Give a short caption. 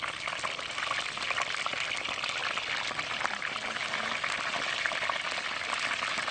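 Whole fish deep-frying in hot oil in a wok: a dense, steady sizzle.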